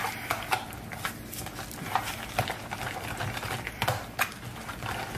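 Kitchen masher mashing and stirring guacamole in a plastic bowl: irregular taps and clicks of the masher against the bowl, with soft mashing of the avocado.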